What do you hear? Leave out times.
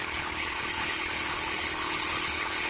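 Honda XR650L single-cylinder four-stroke engine of a street-legal three-wheeler running steadily at cruising speed.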